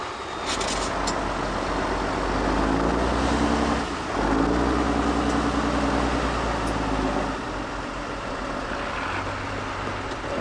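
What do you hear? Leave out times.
8x8 Tatra trial truck's diesel engine working hard under load as the truck crawls up a steep slope.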